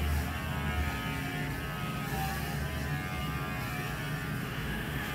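Electric pet hair clippers running with a steady hum while trimming a small dog's coat.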